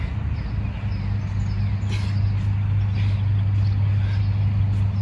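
A steady low engine hum from running machinery, with brief faint high chirps every second or so over it.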